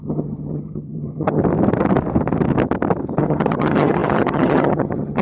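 Wind buffeting the microphone in rough gusts, growing louder about a second in, with a few sharp crackles.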